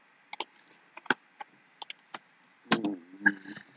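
About eight sharp, scattered computer clicks over the first three seconds, then a brief low hum of a man's voice near the end.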